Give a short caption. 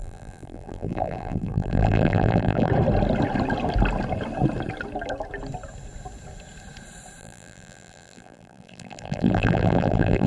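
Scuba diver breathing through a regulator underwater.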